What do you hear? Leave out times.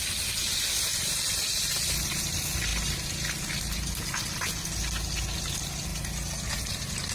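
Marinated fish pieces frying in a pan of hot oil.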